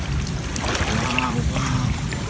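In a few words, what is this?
sea waves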